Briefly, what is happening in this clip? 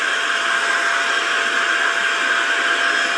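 Roedix R7 cordless air duster's small fan motor running as an inflator, blowing air through its tip into an inflatable's valve: a steady whine over rushing air.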